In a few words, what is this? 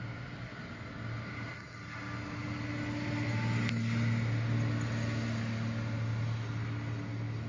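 jet engine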